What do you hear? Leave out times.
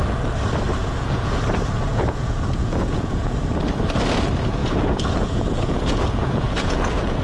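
Steady, loud wind noise on the microphone of a camera on a bicycle descending at speed, with a few short knocks and clicks from the road.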